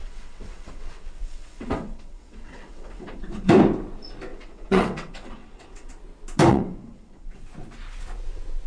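Three loud bangs like a door or cupboard being banged, about a second and a half apart, the first the loudest, with a fainter knock a couple of seconds before them.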